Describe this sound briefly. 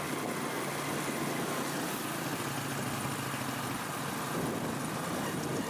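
Small motorcycle engine of a Philippine tricycle running steadily while cruising, heard from inside the sidecar, with wind and road noise mixed in.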